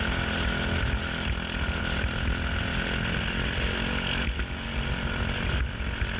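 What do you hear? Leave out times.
Briggs & Stratton LO206 single-cylinder four-stroke kart engine running at racing speed, heard from the driver's seat; its pitch rises and falls gently.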